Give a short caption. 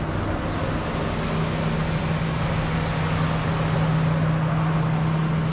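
City street traffic noise.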